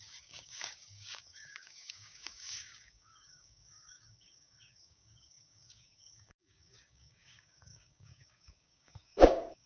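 Footsteps in rubber flip-flops on short grass for the first three seconds, a run of light rustly steps, then near-quiet outdoor background. About a second before the end comes one short, loud burst, much the loudest sound.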